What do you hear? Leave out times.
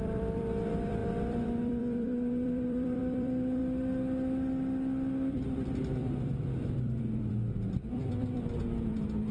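Car engine heard from inside the cabin while lapping a race circuit under power: the engine note climbs steadily through the revs.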